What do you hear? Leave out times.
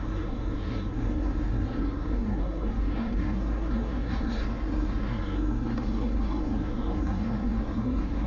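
ATV engine running steadily while the quad rolls down a steep, rocky dirt trail, with a few short knocks from the machine going over rocks.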